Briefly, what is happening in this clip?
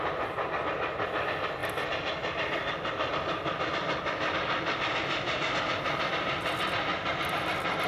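Baldwin 2-8-0 Consolidation steam locomotive working hard with a freight train, its exhaust and running gear making a loud, continuous din that grows a little louder as it approaches.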